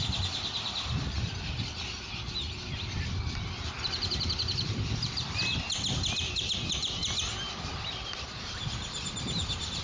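Birds calling in a heron and egret nesting colony: rapid trains of high, ticking chirps that come and go, loudest about six to seven and a half seconds in, over a low background rumble.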